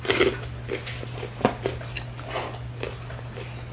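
Biting into a fried samosa and chewing close to the microphone: scattered crisp crunches of the pastry, the sharpest a little past one and a half seconds in, over a steady low hum.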